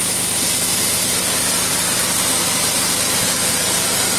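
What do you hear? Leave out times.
Axis drives of a Daewoo Mynx 540 CNC vertical machining center whining as the table and spindle head traverse.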